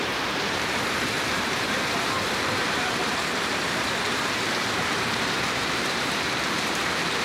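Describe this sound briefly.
Heavy rain pouring down on a wet street and paved sidewalk: a loud, steady hiss of downpour.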